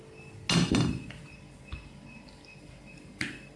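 A few scattered knocks and clinks of dishes and utensils on a kitchen table, the loudest a quick double knock about half a second in.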